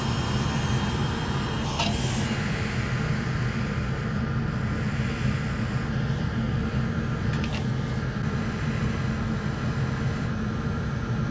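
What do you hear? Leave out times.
A steady low hum.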